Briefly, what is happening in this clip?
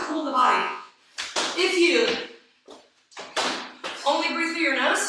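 A woman talking in short phrases throughout, with brief pauses between them.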